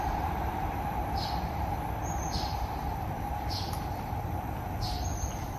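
A bird giving short high chirps about once a second over a steady low rumble of background noise.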